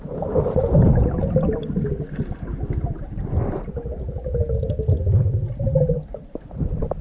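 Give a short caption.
Muffled underwater sound from a camera submerged in its housing: water sloshing and rumbling around it as the diver swims through kelp, with a few dull knocks.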